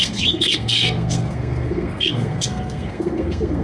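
Budgerigars chirping in quick short bursts, thickest in the first second and a half and then a few scattered chirps, with low pigeon cooing underneath.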